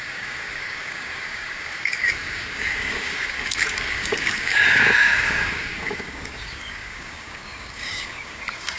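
Hands sloshing and splashing in shallow stream water while releasing a brown trout, loudest about four and a half seconds in, over the steady rush of the stream, with a few light knocks.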